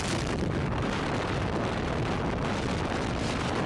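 Wind buffeting the microphone over the steady running of an Evinrude 130 outboard motor and water rushing past the hull as the boat runs at speed.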